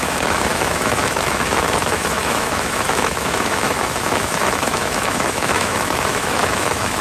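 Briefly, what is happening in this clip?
Heavy rain falling steadily on a wooden roof, a dense, even patter that does not let up.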